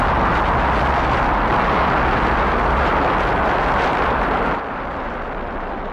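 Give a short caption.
Rocket engines firing at liftoff: a loud, steady, deep rushing noise.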